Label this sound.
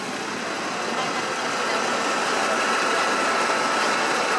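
tram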